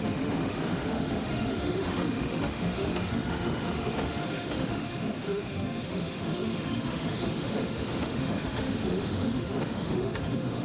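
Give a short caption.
Passenger coaches rolling past on a curved track, with steady rumbling wheel noise and wheel flange squeal.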